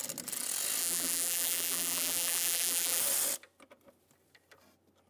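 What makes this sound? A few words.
power tool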